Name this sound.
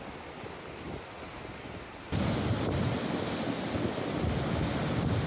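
ocean waves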